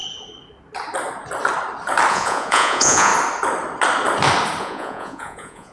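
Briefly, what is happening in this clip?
Table tennis rallies: the celluloid-type plastic ball clicks sharply off the rubber bats and bounces on the table in quick exchanges, two bursts of play with pauses between points. A couple of short high squeaks come between the rallies.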